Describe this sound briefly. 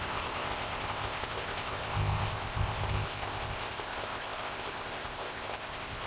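A steady, even hiss like light rain falling.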